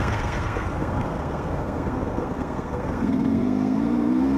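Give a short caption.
Enduro motorcycle engine accelerating in repeated runs, its pitch climbing through each gear and falling away as the throttle is shut, heard from a helmet-mounted camera.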